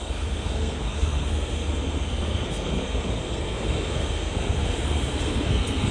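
Steady low roar on a car ferry's open deck, from the ship's machinery and wind buffeting the microphone, with a brief sharp tick near the end.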